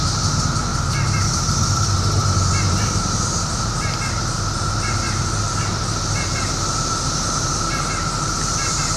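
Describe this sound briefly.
Chorus of 17-year periodical cicadas: a steady, continuous drone with higher buzzing that swells and fades now and then. A bird calls in short, repeated notes over it.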